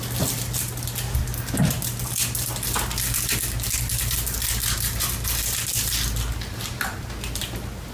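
Candy wrappers crinkling and tearing as small wrapped candies are unwrapped by hand: a quick run of sharp rustles that thins out near the end.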